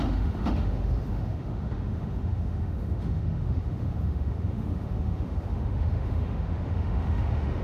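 Road traffic noise, a steady low rumble, with two sharp knocks in quick succession within the first second.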